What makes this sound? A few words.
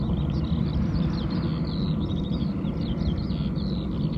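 birds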